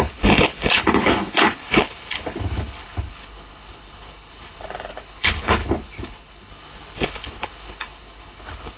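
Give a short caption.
Hands handling tools and parts of a chainsaw being taken apart.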